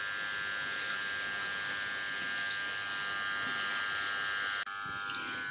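A steady, faint electrical hum with a thin high whine over light hiss. It drops out for an instant about five seconds in, then carries on unchanged.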